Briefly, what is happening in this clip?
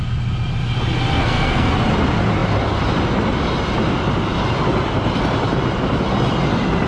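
Malabar passenger train, hauled by a diesel-electric locomotive, approaching and passing close by at speed.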